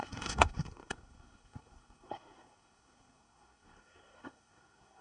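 A golf iron, likely a four iron, striking the ball off the fairway: one sharp, loud click about half a second in, followed by a fainter tick. A faint tone rises slowly in pitch near the end.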